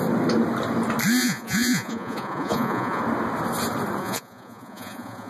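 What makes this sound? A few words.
animal call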